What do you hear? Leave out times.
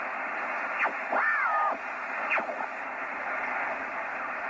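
Yaesu FR-101S shortwave receiver tuning across the band: a steady hiss of band noise with several signals and distorted voices sliding quickly in pitch as the dial sweeps past them.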